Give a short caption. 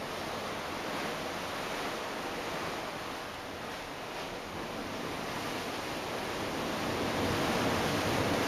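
Steady rushing noise of wind and sea on the open deck of a ship under way, swelling and easing slowly.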